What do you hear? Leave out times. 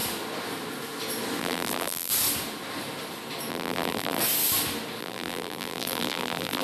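PET bottle blow-moulding machine running in production.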